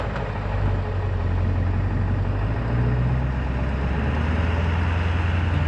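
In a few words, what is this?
vehicle engine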